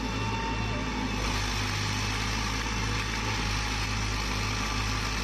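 Eicher tractor's diesel engine running loudly and steadily, with no change in speed.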